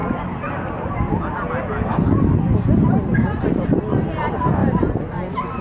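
Spectators chatting, with a dog barking among them.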